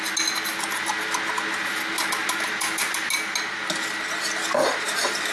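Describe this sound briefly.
Wire whisk clinking against a glass bowl and the side of a pot and stirring almond milk and cornstarch, in a run of quick light taps over a steady faint hum.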